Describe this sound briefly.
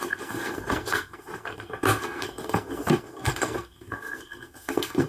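Pink cardboard gift box being folded and fitted together by hand: irregular light taps, scrapes and creases of the card, with scattered small clicks.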